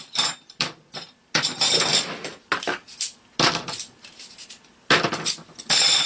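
Metal cot-frame poles clinking and rattling against each other as they are gathered into a bundle. The sound comes in repeated bursts with a ringing metallic tone.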